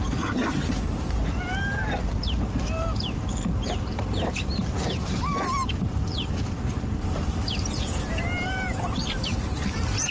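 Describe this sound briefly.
A troop of rhesus macaques calling.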